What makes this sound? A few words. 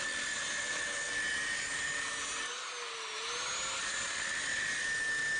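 angle grinder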